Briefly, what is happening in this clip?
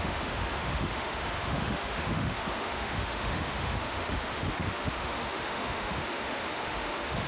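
Heavy rain pouring steadily on a camping tent roof, a dense even hiss.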